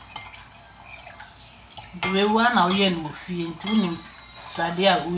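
Metal spoon stirring a thick mixture in a glass bowl, with light scraping and clinking against the glass. From about two seconds in, a woman's voice with long held notes comes in and is louder than the stirring.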